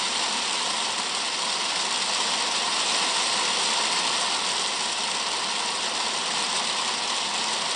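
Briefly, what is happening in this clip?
Steady rain falling on a wet timber deck, an even hiss of drops.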